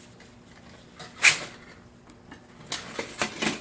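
Mesh stuff sack being handled: a short rustle about one and a half seconds in, then a few lighter rustles near the end as it is cinched and lifted.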